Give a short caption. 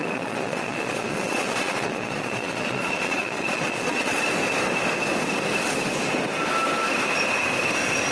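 Slow-moving train of diesel locomotives hauling a steam locomotive, its wheels squealing in one steady high tone.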